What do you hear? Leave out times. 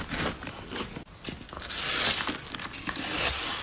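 Bites into and chewing of soft, snow-like ice.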